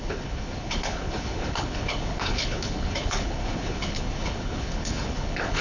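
Fingernails picking and tapping at a warranty sticker on the steel casing of a VFD enclosure: irregular sharp clicks, coming in a quicker run near the end.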